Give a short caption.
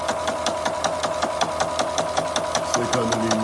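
Electric sewing machine running, the needle stitching fabric at a fast, even rate over a steady motor whine.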